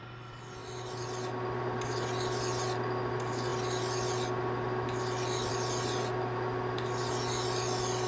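Hand file dressing the spray-welded buildup on a shaft turning in a lathe: five scraping strokes of about a second each, over the steady hum of the running lathe. This is the hand-finishing of a spray-weld journal repair after it has been turned to size.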